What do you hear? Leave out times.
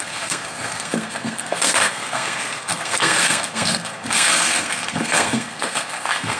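Cardboard box being handled and turned over.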